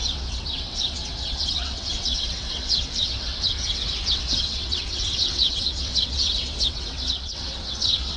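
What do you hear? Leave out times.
A dense, continuous chorus of small birds chirping rapidly and high, over a low steady hum.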